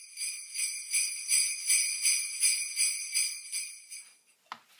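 Sleigh bells shaken in a steady rhythm, about three shakes a second, fading out after about four seconds.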